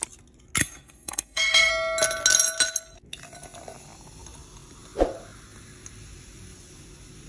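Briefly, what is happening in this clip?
Ice cubes clinking into a drinking glass: several sharp knocks.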